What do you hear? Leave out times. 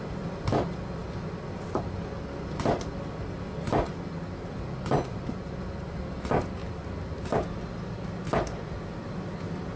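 Cucumbers being cut on a cutting board.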